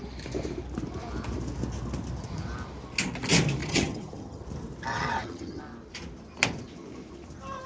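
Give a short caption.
Farmyard poultry calling.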